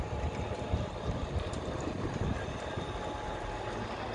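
Die-head rebar threading machine running steadily, its motor giving a low hum under an even wash of noise.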